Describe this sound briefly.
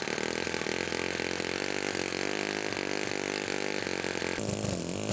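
Toyan FS-S100 miniature four-stroke model engine running on 20% nitro RC fuel with no exhaust fitted, a nice and aggressive, kind of nasty-sounding buzz.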